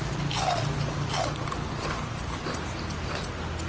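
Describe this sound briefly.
A person eating curry noodle soup: slurping and chewing noodles.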